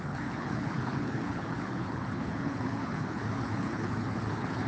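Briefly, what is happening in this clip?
Steady low rumble of distant engine traffic.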